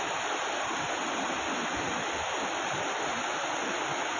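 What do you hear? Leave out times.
Man-made rock waterfall, several falls pouring into a pond: a steady rush of falling and splashing water.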